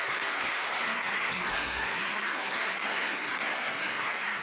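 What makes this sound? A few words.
applause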